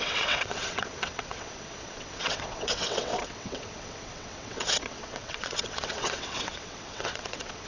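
Underwater recording through a camera housing: faint, sparse clicks and crackles, a few louder ones about a third of the way in and just past the middle, over a faint steady high whine.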